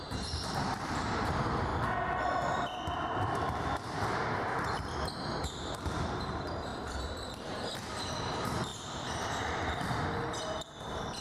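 Indoor volleyball rally in a gym hall: the ball is struck repeatedly, with players calling out, all echoing in the hall.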